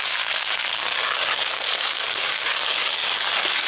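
Drumsticks, potatoes and brinjal frying in hot oil in a wok: a steady sizzle with dense crackling.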